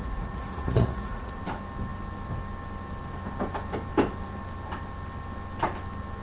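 A steady machine-like hum with a few short, soft knocks and clicks scattered through it, the loudest a little past three and a half seconds in.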